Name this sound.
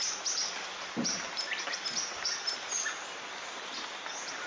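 birds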